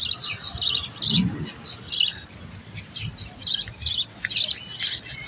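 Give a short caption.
Birds chirping in quick, repeated short high notes, with a few soft low thumps underneath.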